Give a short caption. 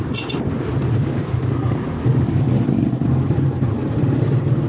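Motorcycle engine of a tricycle running steadily while the vehicle drives along the street, with road and wind noise.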